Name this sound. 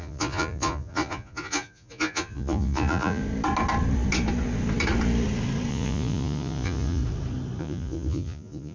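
hand tools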